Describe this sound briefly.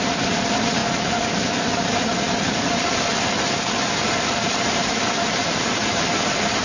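Small rocket engine with a 3D-printed nozzle test-firing on a test stand: a steady, continuous rushing roar of exhaust at an even level, with a faint steady tone running through it.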